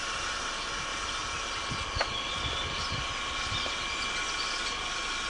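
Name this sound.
recording noise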